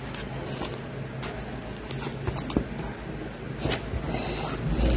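Football trading cards being handled: faint scattered clicks and light rustles of card stock as a card is turned over between the fingers, with a couple of sharper ticks about two and a half and four seconds in.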